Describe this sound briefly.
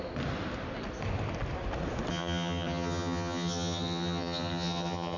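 Sounds of a basketball game in a large gym: the ball bouncing, with short high squeaks of sneakers on the court.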